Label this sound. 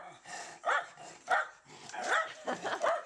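dog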